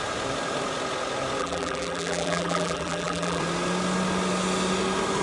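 Semi truck's diesel engine running and slowly rising in pitch as it is given more throttle to drive into floodwater, over a steady hiss.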